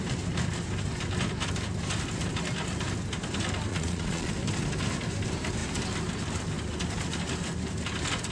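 Bus running along a road, heard from inside the cabin: a steady engine drone with road and rattle noise.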